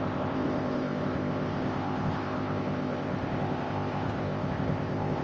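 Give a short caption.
Jet engine noise running steadily: a continuous rush with faint, steady whining tones in it.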